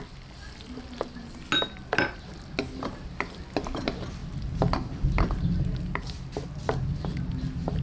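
Jackfruit strips frying in melted butter in a nonstick wok, stirred with a wooden spatula that scrapes and knocks against the pan again and again over a light sizzle. A low rumble joins about halfway through.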